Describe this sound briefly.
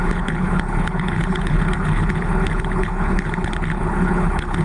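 Harley-Davidson V-twin motorcycle engine running steadily under way at a moderate cruising speed, with road noise.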